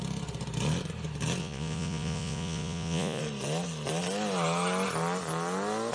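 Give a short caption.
Classic VW Beetle's air-cooled flat-four engine running loud as the car pulls away.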